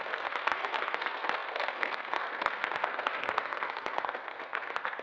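Audience applauding: many hands clapping in a dense, even patter that starts abruptly and tapers off near the end.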